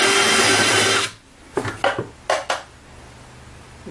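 Cordless drill with a step bit running briefly to touch up a hole in a wooden plate, cutting off suddenly after about a second; a few sharp clicks and knocks follow.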